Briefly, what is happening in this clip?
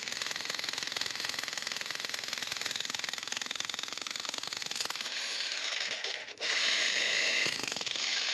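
Vevor 2200W electric demolition jackhammer hammering into a large rock. It runs in long, loud stretches.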